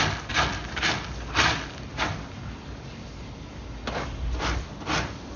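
A cat scratching and raking cylindrical pellet litter with its front paws, a series of short rustling scrapes: about five in the first two seconds, a pause, then three more around four to five seconds in.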